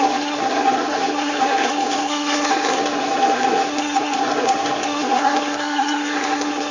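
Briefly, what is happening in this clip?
Metal lathe running at a steady speed with a constant motor and gear whine, while the cutting tool takes a facing cut across the face of a rough casting spinning in a four-jaw chuck.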